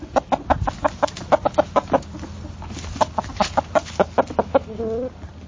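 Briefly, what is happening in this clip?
Rooster clucking up close.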